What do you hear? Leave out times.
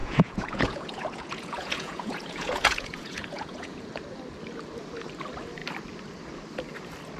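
A hooked fish splashing and thrashing at the water's surface while it is played on a spinning rod.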